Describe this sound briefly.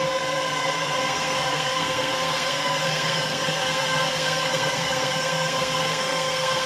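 Metal lathe starting up.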